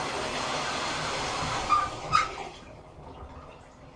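Water running hard from a bathtub faucet into a plastic canister, then the faucet shut off with two knocks about two seconds in, after which the water stops.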